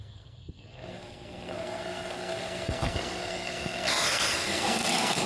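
Corded electric drill with a 3/32-inch bit starting up about half a second in and running steady. About three and a half seconds in it gets louder and harsher as the bit bores into the laminate flooring.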